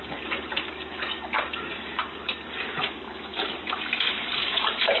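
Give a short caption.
Saint Bernard lapping water at a kitchen faucet: a string of irregular wet tongue clicks.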